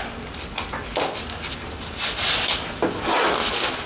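Plastic drop cloth and blue painter's tape being handled while the sheeting is taped to the wall: rustling and rubbing of the plastic, with a few sharp clicks.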